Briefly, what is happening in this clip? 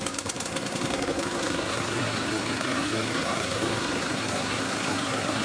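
Mountfield SP470 lawnmower's petrol engine starting up.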